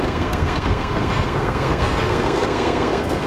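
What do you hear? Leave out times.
Diesel freight locomotives of a BNSF double-stack train rumbling by with wind noise.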